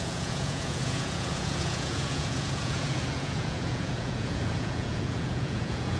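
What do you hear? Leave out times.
Freight train passing.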